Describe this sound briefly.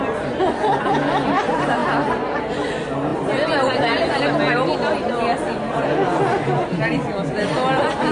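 Many people talking at once in a large room: overlapping conversation with no single voice standing out.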